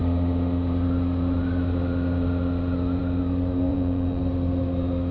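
Honda XR 250 Tornado's single-cylinder four-stroke engine running at a steady speed while the motorcycle cruises, heard from the rider's position.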